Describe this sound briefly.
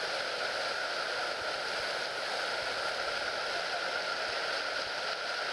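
Steady rush of river rapids: a constant, unchanging hiss of churning white water.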